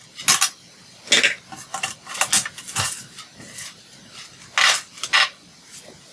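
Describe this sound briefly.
Sheets of decorated junk-journal paper being handled, shuffled and slid across a cutting mat: a series of short, irregular rustles and scrapes.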